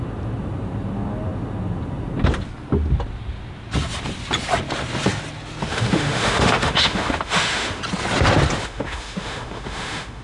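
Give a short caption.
Handling noises inside a pickup truck's cab: a string of knocks, clicks and scrapes.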